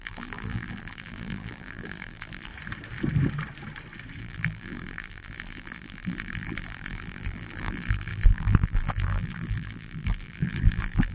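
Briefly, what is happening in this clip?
Muffled underwater sound through a GoPro's waterproof housing.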